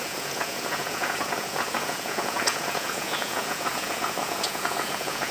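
Chicken in tomato broth at a rolling boil in a pot: steady bubbling with many small pops.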